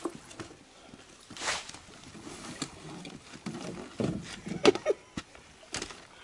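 Gear being unloaded from a beached canoe: scattered knocks and thuds against the hull and rustling of packs, with a louder clunk or two past the middle.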